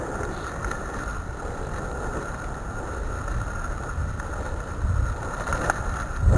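Low rumble of a dog rig rolling over a gravel track behind a running six-dog husky team, with wind buffeting the microphone. The rumble swells louder about six seconds in.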